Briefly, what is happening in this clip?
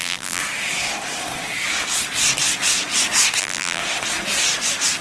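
Whiteboard being wiped clean with an eraser.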